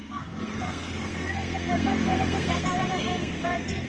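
Voices talking over the low rumble of a motor vehicle going by, which swells to its loudest in the middle and eases near the end.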